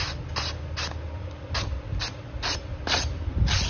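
A kitchen knife with a dimpled blade slicing down through a hand-held sheet of paper. It makes a run of short, crisp rasps, about two or three a second, as the edge cuts cleanly through the paper in a sharpness test.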